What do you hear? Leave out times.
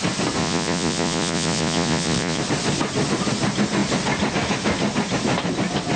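LMS Ivatt Class 4 2-6-0 steam locomotive No. 43106 working a train along the line: steady exhaust and steam hiss mixed with the running noise of wheels on rail, heard close alongside the engine.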